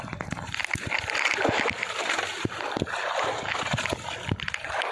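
Sea water sloshing and splashing against the hull of a small outrigger boat, with scattered sharp knocks.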